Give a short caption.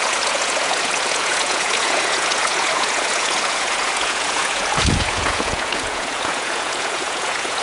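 Fresh rainstorm runoff flowing over gravel and around rocks in a shallow wash: a steady rushing of water.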